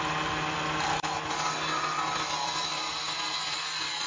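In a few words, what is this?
wood lathe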